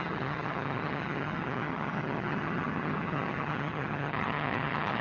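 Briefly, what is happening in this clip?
Steady outdoor city ambience: an even rush of distant traffic noise with no distinct nearby events.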